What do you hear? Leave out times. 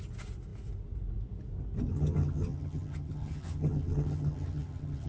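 Cabin road noise of a Tesla electric car driving on a wet street in light rain.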